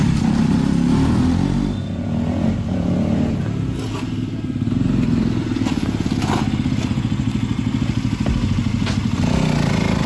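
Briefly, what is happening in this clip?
KTM Duke 200's single-cylinder engine running as the motorcycle pulls away, rides off and comes back.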